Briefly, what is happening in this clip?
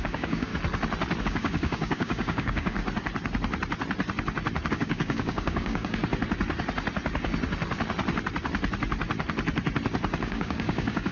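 Helicopter in flight: steady rapid rotor chop over the engine's running noise.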